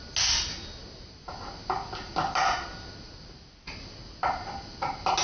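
Steel T-handle hex key clinking against the brake disc's mounting bolts as each bolt is checked for tightness: a string of about seven sharp metallic clicks, the loudest about half a second in, some leaving a faint ring.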